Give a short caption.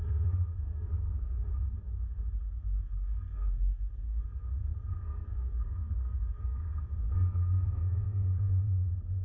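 Strong wind buffeting a GoPro's microphone: a steady low rumble that swells with gusts a few times.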